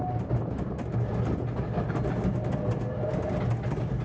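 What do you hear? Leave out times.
A 15-inch gauge miniature train running, heard from inside its carriage: a steady rumble with quick clicks of wheels over the rail joints and a couple of short faint squealing tones.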